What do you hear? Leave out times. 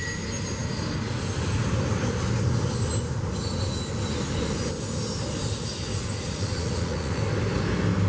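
Norfolk Southern double-stack container train passing close by.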